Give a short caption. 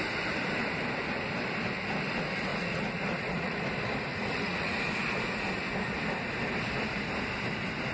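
Kawasaki R68A subway train approaching and pulling into the station.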